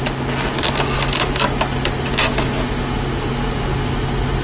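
Light clicks and taps of small hard-plastic model-kit parts being handled and fitted together, mostly in the first two and a half seconds, over a steady low hum.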